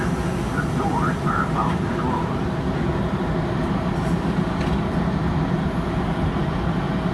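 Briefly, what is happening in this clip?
Metra commuter train standing at the platform with a steady low diesel rumble.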